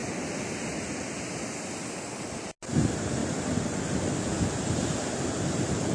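Ocean surf washing on a beach, with wind buffeting the microphone. The sound cuts out for an instant about three seconds in, then returns with a heavier, fluttering wind rumble.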